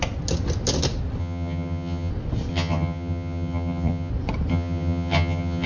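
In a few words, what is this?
handling noise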